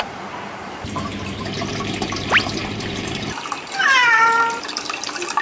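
A domestic cat meows once in the middle, a call of just under a second that slides down in pitch. Near the start there is a low thump, then a short sharp click.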